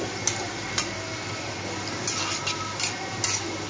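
Oil sizzling steadily around fritters deep-frying in an aluminium kadai, with a metal spatula clicking against the pan several times as they are stirred.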